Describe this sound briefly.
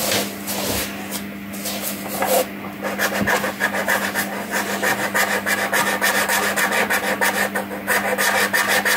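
A paint marker's nib scratching on paper in quick back-and-forth colouring strokes, pausing briefly a couple of times, over a steady low hum.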